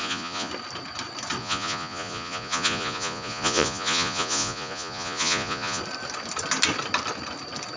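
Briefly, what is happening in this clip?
Motorised rotisserie's sprocket gears and drive clattering and clicking as they turn the spits, over a faint steady high whine.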